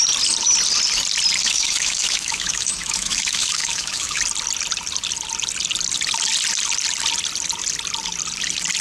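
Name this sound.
birdbath splashing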